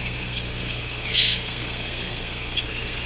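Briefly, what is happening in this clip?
Outdoor bush ambience.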